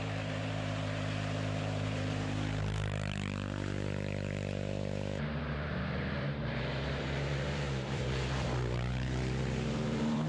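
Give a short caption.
Quad ATV engine running hard at race pace, its note rising and falling in steps with throttle and gear changes.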